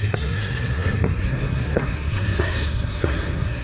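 Footsteps on the deck of an old railroad trestle, a short knock about every two-thirds of a second at an even walking pace, over a steady low rumble.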